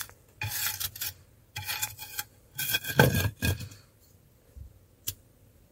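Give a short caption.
Disposable lighter's flint wheel being struck repeatedly.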